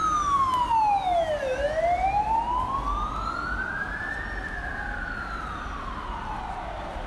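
Emergency vehicle siren in a slow wail, its pitch falling for about two seconds, rising for about three, then falling again and starting to rise near the end.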